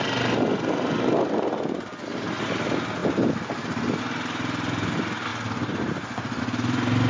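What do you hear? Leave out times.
Four-wheeler (ATV) engine working as it plows snow with a front blade, revving up in several long surges and easing off between them.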